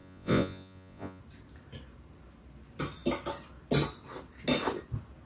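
Close-up eating sounds: a man eating rice and vegetables by hand, with a scatter of short, sharp mouth smacks and clicks as he chews.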